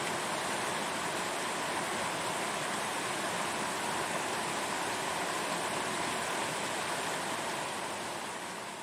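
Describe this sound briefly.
River water rushing and cascading over boulders.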